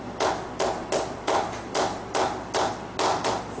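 Chalk tapping and scraping on a chalkboard during writing: about ten short sharp taps, two or three a second.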